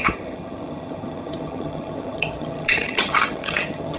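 A few faint clicks and taps of a small glass bottle and a measuring spoon as sesame oil is measured out into a dressing, over a low steady hum.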